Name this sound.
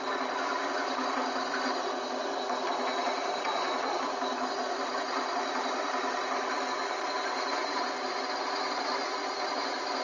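lathe filing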